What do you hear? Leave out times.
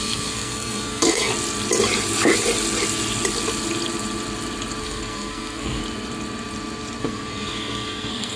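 Whole boiled potatoes sizzling in hot oil in a metal kadai.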